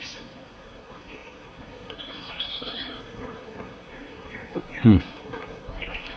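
A fly buzzing steadily close by, with faint bird chirps scattered through. About four and a half seconds in comes a short, louder falling vocal sound.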